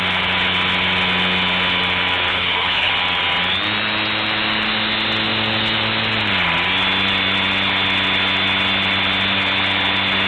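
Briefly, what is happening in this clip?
Super Cub LP radio-controlled model plane's electric motor and propeller, picked up by the onboard camera, running with a steady drone.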